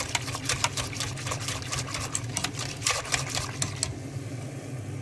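Wire whisk clicking and rattling against the sides of a stainless steel pot while whisking milk and cacao powder, a fast irregular clatter that stops about four seconds in. A steady low hum runs underneath.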